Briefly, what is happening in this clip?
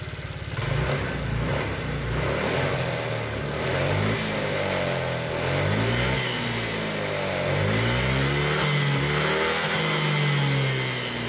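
Honda Vario 125 scooter's single-cylinder engine running just after starting.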